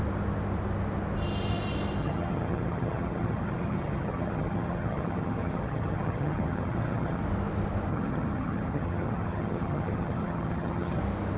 Soundscapes > Nature
040 BOTANICO AMBIENT BIRDS CITY 3
city, birds